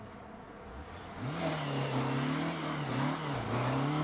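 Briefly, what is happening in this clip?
Rally cars passing one after another at full throttle, engines revving hard with pitch climbing and dropping at each gear change and lift.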